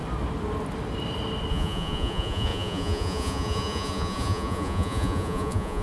Binckhorst, L' Aia, Paesi Bassi - Binckhorst's cock guarding
The cock was being pretty loud, the wind as well. You can also hear a plane flying, a scooter, a car and a train going by. I used my Zoom H2n.